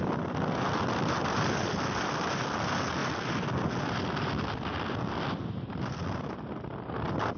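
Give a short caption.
Loud wind buffeting the microphone of a camera on a moving vehicle, over a steady rush of road noise.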